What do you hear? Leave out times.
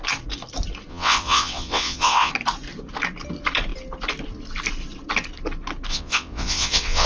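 Close-miked eating and shelling of steamed red snow crab: chewing the leg meat, with kitchen scissors snipping through the shells and the shells cracking. It comes as a dense run of short crackly clicks and crunches.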